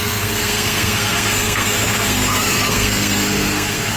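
Steady low mechanical hum, with a few faint knocks and clicks in the second half.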